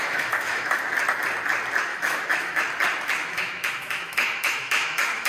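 Spectators applauding, a dense patter of hand claps that dies away near the end.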